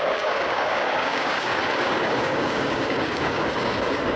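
Jet engine noise of a four-ship formation of F-16 fighters flying past: loud and steady, with a faint crackle.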